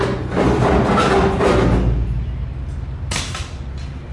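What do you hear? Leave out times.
Rusted sheet metal being broken out of a 1968 Chevy C-10 cowl.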